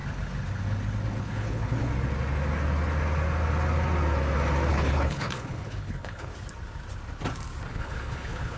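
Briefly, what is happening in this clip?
Heavy diesel construction machinery running.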